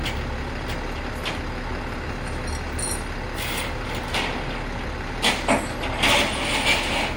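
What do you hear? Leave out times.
Flatbed tow truck's engine running steadily while the winch draws a car up the tilted bed.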